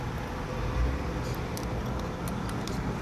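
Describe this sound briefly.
Small scattered clicks and scratches from handling the opened smartphone's frame and internals, over a steady low background rumble.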